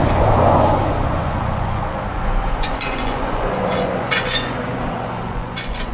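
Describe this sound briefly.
Steel clinking and clanking as a fabricated steel cross member and its loose bolts are shifted into place on an engine cradle.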